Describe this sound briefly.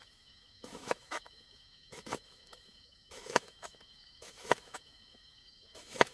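Kitchen knife slicing a red bell pepper on a plastic cutting board.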